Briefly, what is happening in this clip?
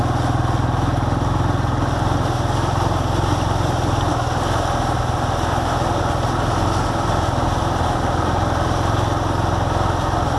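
ATV engine running steadily as the quad rides along a dirt trail.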